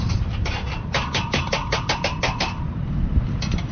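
Metal tongs clicking against a wire charcoal grill: a quick, even run of about ten metallic clicks lasting a second and a half, with a faint ring, over a steady low rumble.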